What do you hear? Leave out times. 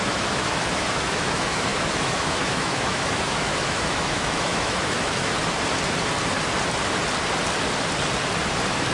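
Steady rain falling, from a rain field recording laid over as background ambience.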